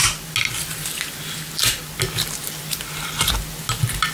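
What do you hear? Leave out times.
Clear slime being kneaded and stretched by hand, with crushed eyeshadow powder and glitter working into it.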